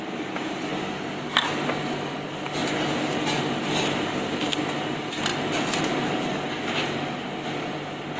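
Plastic cling film being pulled and smoothed by hand, giving several short sharp crackles, over a steady ventilation hum.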